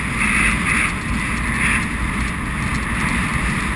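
Wind rushing over a rider's helmet-camera microphone on a galloping racehorse, with a rhythmic beat about twice a second from the horse's stride that fades about halfway through.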